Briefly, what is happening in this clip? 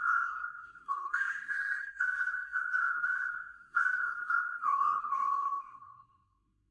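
A person whistling a simple tune in four short phrases with pauses between them, the notes stepping up and down.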